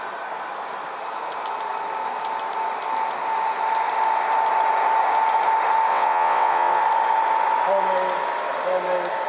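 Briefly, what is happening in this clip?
Model train running on the layout track: a steady whirring of motor and wheels on rail with a constant high whine.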